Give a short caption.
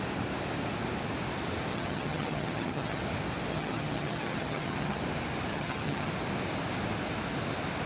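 A rocky river waterfall in spate, its white water rushing steadily.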